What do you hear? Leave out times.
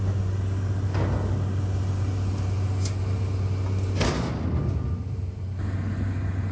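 A chainsaw cutting through a log under load.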